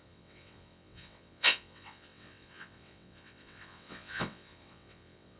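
A few sharp clicks and knocks of objects being handled, over faint room tone. The loudest comes about one and a half seconds in and another about four seconds in.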